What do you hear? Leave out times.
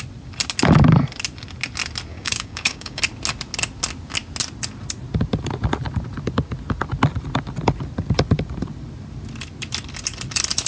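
Plastic fidget toys being worked in the hands: rapid, irregular clicking and rattling of small plastic parts.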